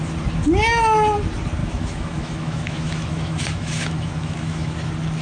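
A single imitated cat's meow in a high voice, about a second in, rising in pitch and then held briefly. It is a "meow" said for the cat picture.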